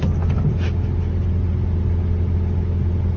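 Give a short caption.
Steady low hum of a car idling, heard from inside the cabin, with scattered light clicks.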